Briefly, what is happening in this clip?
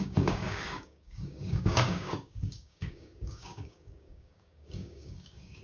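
Kitchen knife slicing raw chicken into pieces on a wooden cutting board.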